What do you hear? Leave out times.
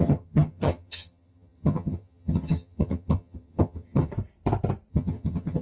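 Drumsticks beating on pillows in fast, irregular flurries of dull thuds, broken by short pauses, with a few single harder hits standing out.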